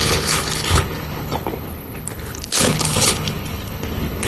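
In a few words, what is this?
shrink-wrap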